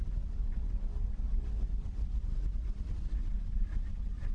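Steady low rumble of wind buffeting the microphone of a body-worn camera.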